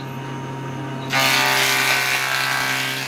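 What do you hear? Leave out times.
Electric surface planer (jointer) running with a steady motor hum.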